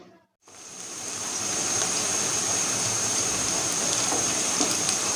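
Sliced onions frying in hot oil in an aluminium karahi: a steady sizzle that starts after a brief silence, swells over about a second, and cuts off suddenly near the end.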